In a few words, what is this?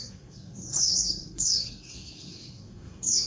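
white-eye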